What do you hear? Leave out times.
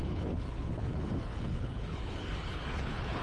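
Motorcycle engine running steadily at low town speed, with wind rushing over the microphone.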